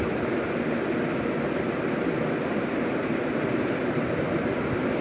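Steady background hiss and rumble at a constant level, with no distinct events.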